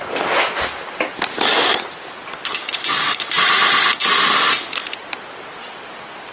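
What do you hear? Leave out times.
Rustling and clicking handling noise from a handheld camera being moved about.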